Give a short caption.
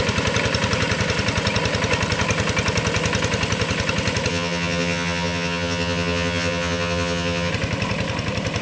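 Two-wheel hand tractor's single-cylinder diesel engine running steadily under load as it pulls an implement through paddy mud.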